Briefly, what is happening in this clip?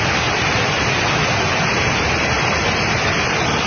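Floodwater rushing through a street: a steady, even rush of noise.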